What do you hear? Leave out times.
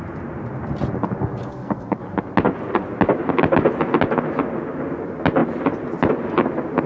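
Fireworks display.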